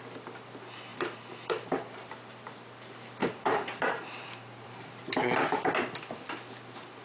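Scattered metal clicks and clunks as the end cap of a Meyer E-60 H snow plow motor is pressed and turned down onto the motor housing over the armature bearing, lining up its holes. The knocks are loudest about three and a half seconds in, with a quick run of clatter about five and a half seconds in.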